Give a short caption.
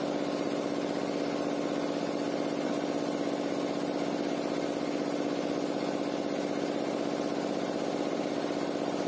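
Sawmill circular saw and its drive engine running steadily, a constant-pitched mechanical drone with no change in speed.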